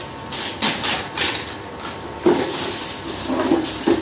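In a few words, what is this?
cooking pot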